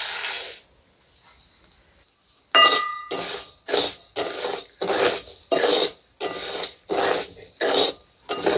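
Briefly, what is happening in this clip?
Sugar syrup sizzling in a cast-iron pot with a few scrapes of a spoon.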